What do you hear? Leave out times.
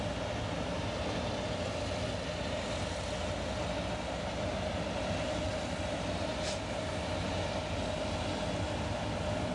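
Claas Jaguar 970 forage harvester chopping maize, its MAN V8 engine running steadily under load with a constant whine over the engine note.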